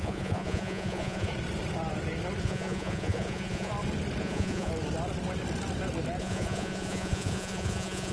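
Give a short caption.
Grumman F8F Bearcat's Pratt & Whitney R-2800 radial engine running at low power while the fighter idles and taxis, a steady, loud rumble.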